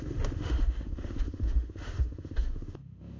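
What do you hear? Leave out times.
Small Kawasaki four-stroke mini dirt bike heard close up on the track.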